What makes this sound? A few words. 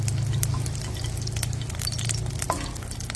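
frying oil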